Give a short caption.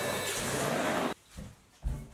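Cylinder vacuum cleaner running and pushed back and forth over carpet, a steady noise with a faint motor whine.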